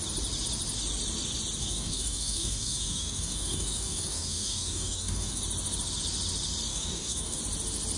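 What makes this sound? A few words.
insects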